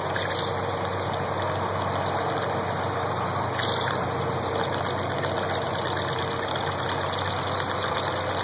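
Booyah buzzbait being reeled across a calm pond's surface, its spinning blade churning and gurgling faintly on the water, growing louder near the end as the lure nears the bank.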